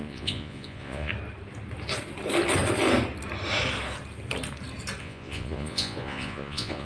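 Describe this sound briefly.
A child eating instant noodles by hand.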